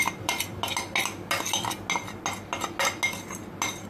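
Quick, irregular clinks and taps of dishware, about three or four a second, as ground spices are tapped and scraped off a ceramic plate into a glass bowl.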